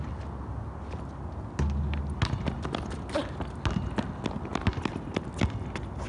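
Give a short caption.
Basketball bouncing on an outdoor asphalt court: a run of sharp, unevenly spaced bounces as it is dribbled and played, over a low steady hum.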